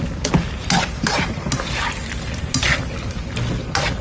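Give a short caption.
Chicken, loofah and black fungus stir-frying in a nonstick wok with oyster sauce: a steady sizzle that slowly fades.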